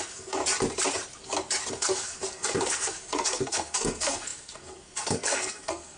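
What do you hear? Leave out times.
Homemade plunger washer, a rubber plunger on a long stick through a PVC fitting in a 5-gallon bucket lid, being pumped up and down through wash water and laundry.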